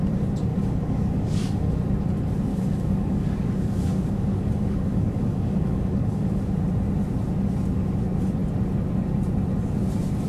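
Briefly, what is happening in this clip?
JR Hokkaido KiHa 40 series diesel railcar standing at the platform with its diesel engine idling, a steady low rumble.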